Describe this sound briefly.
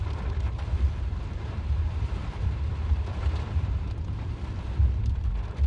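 Heavy rain pelting a car's windscreen and roof, heard from inside the moving car, as a steady loud hiss over a deep rumble.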